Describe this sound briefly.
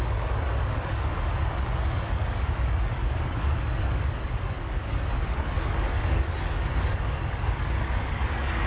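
Boeing 747-400 freighter's four jet engines running at taxi power: a steady low rumble with a thin, even high whine over it.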